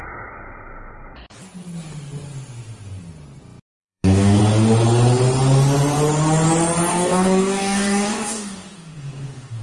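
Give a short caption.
Mitsubishi Lancer Evolution IV's turbocharged 4G63 four-cylinder running on a hub dyno in short joined clips. Revs fall away from high rpm.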